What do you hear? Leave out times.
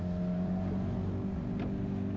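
Outboard motor of an aluminium tinny running steadily under way.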